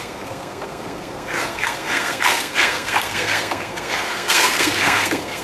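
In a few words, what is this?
kittens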